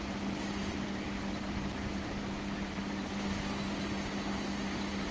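Steady electric motor hum with an even low tone, and a faint snip of tailor's shears about three and a half seconds in.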